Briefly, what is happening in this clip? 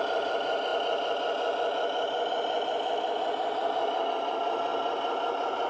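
Steady engine idle from an RC scale truck's sound module, a constant mid-pitched running sound with no low rumble.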